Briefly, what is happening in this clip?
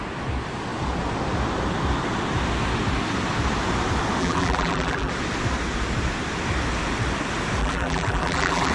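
Ocean surf breaking and washing up the beach in repeated surges, with wind rumbling on the microphone.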